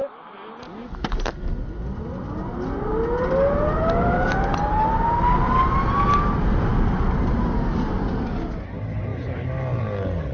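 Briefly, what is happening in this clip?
Eliica electric car accelerating.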